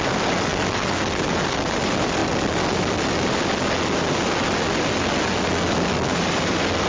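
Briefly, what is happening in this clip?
Hexacopter's electric motors and propellers running at a steady hum, with the pitch shifting slightly now and then, heard close up with rushing wind on the microphone.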